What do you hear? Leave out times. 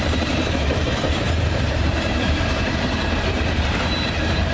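Coal train hopper cars rolling past with a steady deep rumble and clickety-clack of wheels over rail joints, under thin high-pitched wheel squeal.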